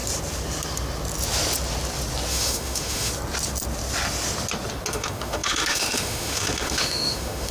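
Loose coins clinking and jangling in a hand and being fed one by one into a coffee vending machine's coin slot. The clicks come in scattered taps from about halfway through, with a quick rattling run of them a little later.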